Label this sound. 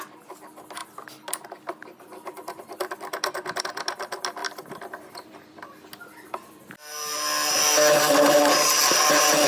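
mortiser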